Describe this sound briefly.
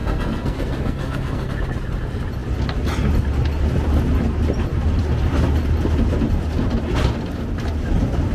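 ZiL-164 dump truck's six-cylinder petrol engine running while driving, heard from the doorless cab.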